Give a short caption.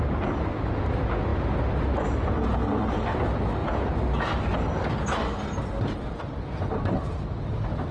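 Electric tram rolling past at low speed, its steel wheels knocking and clattering irregularly over the joints of a portable crossover bolted on top of the existing track, with a steady running rumble underneath.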